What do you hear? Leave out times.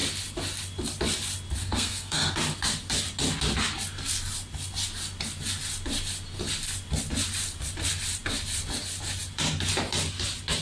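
Bare hands rubbing, pressing and rolling a dough sheet spread with poppy seed paste on a marble slab: soft rubbing with scattered light taps and slaps.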